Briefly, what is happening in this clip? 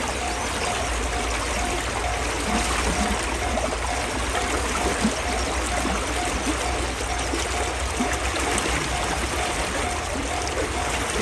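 Steady rushing background noise like running water, with a low rumble underneath and a faint, evenly repeating note.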